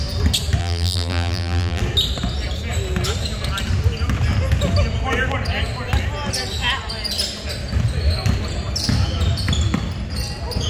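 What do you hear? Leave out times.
Basketball bouncing on a hardwood gym floor during play, many sharp knocks echoing in the large hall, under voices of players and onlookers calling out.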